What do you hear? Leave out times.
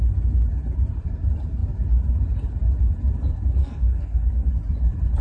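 Steady low rumble throughout, with a handful of short, sharp metallic clicks as the steel springs and plates of a compressor discharge valve are handled and fitted onto the valve seat.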